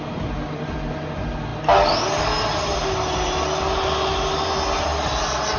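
A handheld electric power tool cutting wood: it starts suddenly about one and a half seconds in and runs for about four seconds, a steady motor whine under the rasp of the cut, then stops and winds down.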